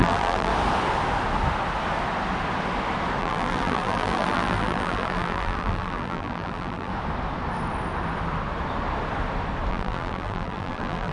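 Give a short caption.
Steady road traffic, with several vehicles passing one after another, each swelling and fading over a constant low rumble.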